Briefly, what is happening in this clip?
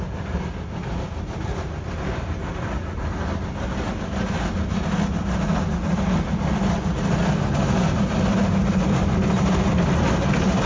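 Climax geared steam locomotive G42, built in 1926, approaching and passing close with a train of wooden passenger carriages, its running sound growing louder.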